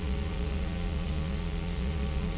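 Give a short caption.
Steady electrical mains hum with a ladder of overtones in the sound system, heard on its own because the speaker's microphone has dropped out.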